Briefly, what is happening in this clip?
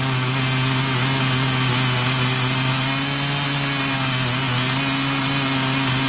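CY50 mini power tiller's small petrol engine running steadily under load as its rotary tilling blades work the soil.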